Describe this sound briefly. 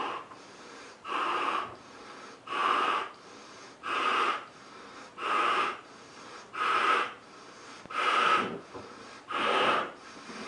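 A 16-inch pearl purple latex balloon being blown up by mouth.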